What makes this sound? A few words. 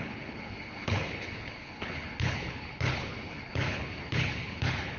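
volleyball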